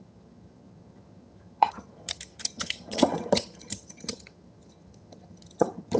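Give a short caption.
A run of sharp clinks and knocks from a wooden spoon, ceramic plate and glass bottle being handled.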